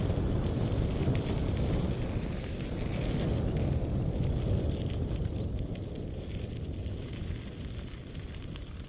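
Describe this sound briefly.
Wind buffeting an action camera's microphone during a bike ride, with the rumble of tyres rolling over gravel and faint crunching ticks.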